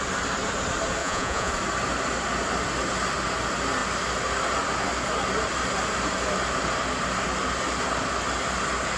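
Steady, unbroken hiss of liquefied petroleum gas escaping under pressure from a gas plant's storage tank, a continuous leak after the explosion.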